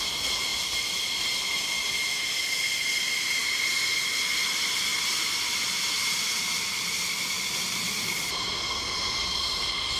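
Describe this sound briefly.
F-16 fighter jet engines idling while the jets taxi: a steady high-pitched whine over a constant rushing noise.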